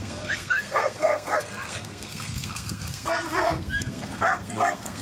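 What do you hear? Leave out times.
A dog barking and yelping over and over as it fights a pig, over a rough, steady scuffling noise.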